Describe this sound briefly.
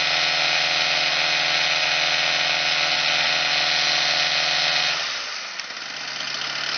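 Powered hang glider's engine and propeller running steadily at high revs.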